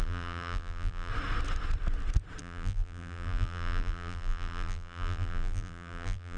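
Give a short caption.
Mountain bike rolling over gravel and dirt, heard through an action camera's microphone: steady wind buffeting and tyre rumble.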